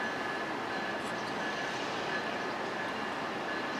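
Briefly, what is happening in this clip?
VIA Rail passenger train of LRC cars, hauled by a P42 Genesis diesel locomotive, rolling slowly into the station: a steady rolling noise with a thin high wheel squeal that comes and goes.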